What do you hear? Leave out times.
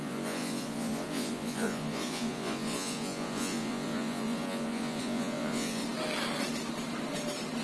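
A PC450 tracked excavator's diesel engine running steadily under load as it drags a dead excavator undercarriage, with the steel tracks clanking irregularly over the gravel.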